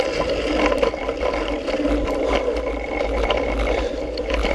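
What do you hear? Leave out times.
Mountain bike rolling fast over a dirt trail: tyres crunching on packed dirt and gravel, with the bike rattling and clattering over bumps in many irregular sharp clicks. A heavy steady rumble of wind on the microphone runs under it.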